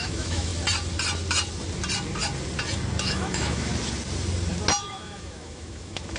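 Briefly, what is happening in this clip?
Steel spatula clattering and scraping on a large flat iron tawa, chopping and stirring onion and tomato frying on it, with a steady sizzle underneath.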